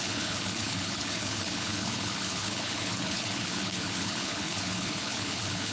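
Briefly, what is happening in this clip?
Steady kitchen hum with a light hiss over it, as rice heats in a nonstick frying pan on the stove.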